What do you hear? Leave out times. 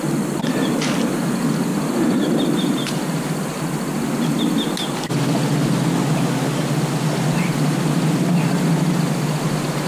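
Outdoor dusk ambience: birds chirping now and then over a steady background.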